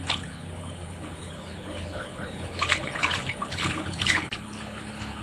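Hands washing fresh mushrooms in a steel bowl of water: water sloshes and drips, with a cluster of small splashes about three to four seconds in.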